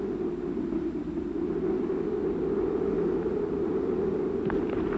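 A steady rumbling drone of noise, with a couple of sharp crackles near the end.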